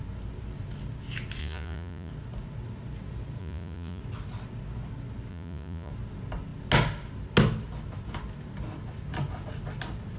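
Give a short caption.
Chef's knife cutting up a raw chicken on a bamboo cutting board.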